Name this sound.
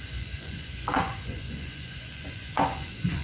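food placement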